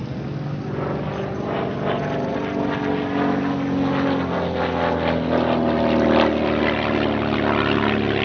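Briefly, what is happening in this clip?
Van's RV-8 aerobatic aircraft's piston engine and propeller droning through a display, the pitch shifting up and down as it manoeuvres.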